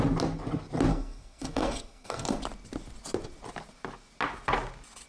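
A small ceramic bowl and a plastic food container set down and shifted on a wooden tabletop: a run of sharp knocks and thunks that thins out near the end.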